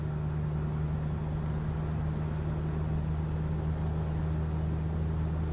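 Steady road and engine noise inside a moving car's cabin at highway speed, an even rush with a constant low drone.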